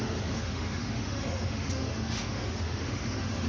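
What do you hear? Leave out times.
Steady low hum with an even airy whir over it, from a running electric motor.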